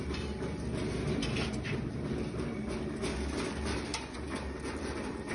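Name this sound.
mixer machine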